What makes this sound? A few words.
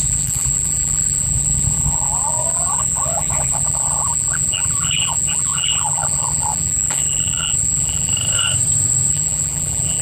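bird calls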